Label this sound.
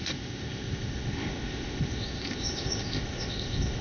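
red deer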